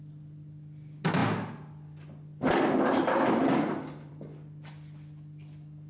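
Animal bones clattering against a small coffin-shaped box: a short clatter, then a longer rattling clatter lasting over a second.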